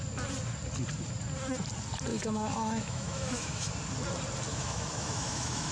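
Steady insect buzzing, like flies droning close by. A few short pitched calls come about halfway through.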